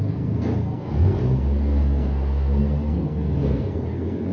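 A motor vehicle's engine running as a low, steady rumble that swells about a second in and eases off near the end.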